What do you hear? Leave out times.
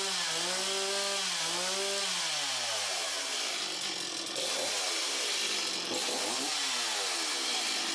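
A 2005 Stihl MS260 two-stroke chainsaw runs loudly at high revs for a check that the bar oiler is throwing oil off the chain.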